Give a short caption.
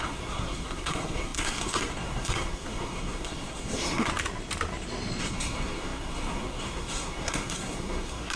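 Computer keyboard being typed on, irregular runs of key clicks with short pauses, as text is entered into a CAD drawing.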